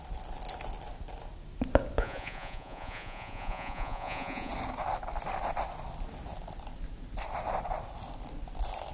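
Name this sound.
rice grains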